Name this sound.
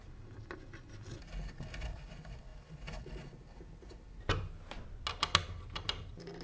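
threaded insert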